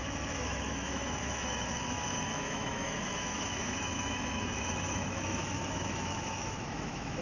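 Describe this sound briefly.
A rail vehicle running steadily.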